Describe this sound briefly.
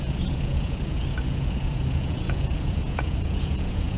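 A few sharp clicks as Australian magpies' beaks peck meat scraps from a plate, over a steady low background rumble.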